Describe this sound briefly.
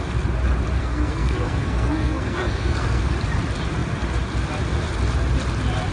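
Steady low rumble and rush of a boat under way on a lake, with wind on the microphone.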